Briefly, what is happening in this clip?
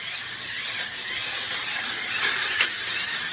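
Electric slot car running laps around a plastic track: a steady mechanical whirring and rattling that starts abruptly.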